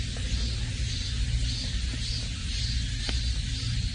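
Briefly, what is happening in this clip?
Outdoor ambience.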